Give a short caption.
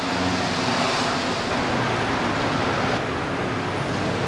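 A brief clatter of the stainless-steel pan-support grid being set onto the gas burner top.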